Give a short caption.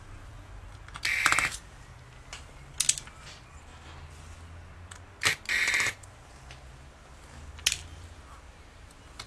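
Small corded electric screwdriver whirring in several short bursts as screws come out of a laptop's motherboard assembly, mixed with light clicks of tools and small parts, over a low steady hum.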